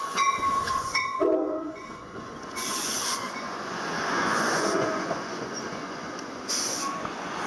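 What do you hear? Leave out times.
NJ Transit commuter train pulling into the station with its cab car leading.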